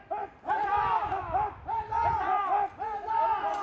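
A group of men shouting cheers together, several rounds in quick succession, in answer to a call for three cheers. A single sharp crack sounds just before the end.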